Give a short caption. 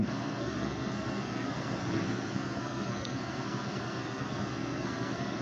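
Steady background hiss and hum, like a fan or air conditioner running.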